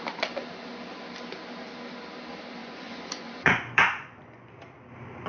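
Plastic clicks, then two sharp knocks about three and a half seconds in, as the lid and plastic blade are taken off a small electric food chopper.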